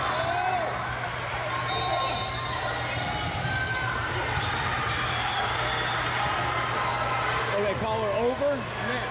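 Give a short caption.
Indoor volleyball gym during play: athletic shoes squeaking on the sport-court floor and volleyballs being struck and bouncing.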